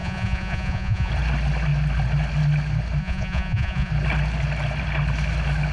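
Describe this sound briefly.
Water rushing and splashing in a pontoon boat's churning wake, over the steady drone of its 90-horsepower outboard motor, heard from a personal watercraft towed close behind. Occasional sharp clicks sound through it.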